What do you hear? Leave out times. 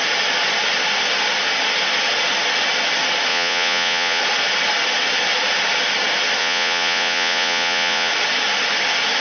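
Static from an old analogue television tuned to no signal: a steady, even hiss of white noise.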